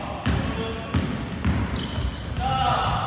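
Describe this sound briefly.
Basketball game in a large gym: a basketball dribbled and bouncing on a hardwood court, players shouting to one another, and short high squeaks of sneakers on the floor, echoing in the hall.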